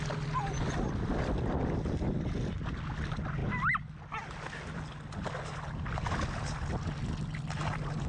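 A person wading and a dog splashing through shallow lake water, with wind buffeting the microphone. A short rising squeak comes about three and a half seconds in.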